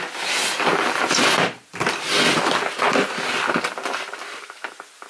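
Large cardboard box handled and turned over by hand, its sides rubbing and scraping, with two sharp knocks about one and a half and three seconds in; the handling fades out over the last second or two.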